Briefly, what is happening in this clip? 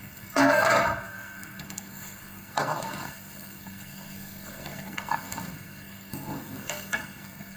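A long metal spoon stirring ground chickpeas into melted jaggery and ghee in an aluminium pan, scraping and knocking against the metal.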